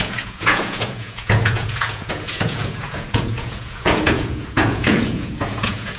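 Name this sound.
footsteps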